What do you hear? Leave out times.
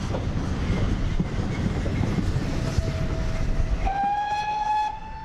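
GWR steam trains on the move: the clatter of wheels on rail and a working steam locomotive, heard from a moving train.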